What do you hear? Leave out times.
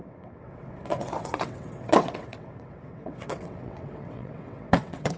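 Plastic water bottle repeatedly flipped and landing on a hard surface.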